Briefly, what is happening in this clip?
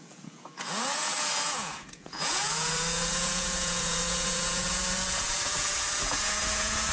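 SP Tools power drill with a 1/4-inch bit drilling holes in a plastic rear valance: two short bursts of the motor spinning up and down.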